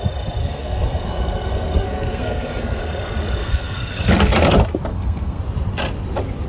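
Electric motor of an RC rock crawler whining steadily as the truck drives off a boulder. A little past the middle comes a loud, brief rustling burst, the loudest sound, followed by a couple of fainter ones.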